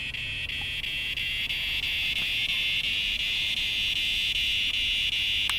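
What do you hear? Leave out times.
Chorus of cicadas.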